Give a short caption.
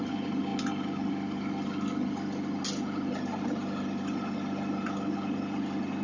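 Generator engine running steadily, a constant low hum, with a few faint clicks over it.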